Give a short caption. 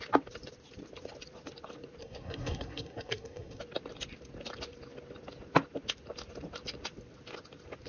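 Close-miked eating sounds: wet chewing and mouth clicks with occasional utensil clicks on a plate.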